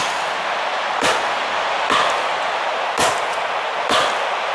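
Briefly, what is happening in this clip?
Gransfors Bruks Small Forest Axe chopping into a dead log.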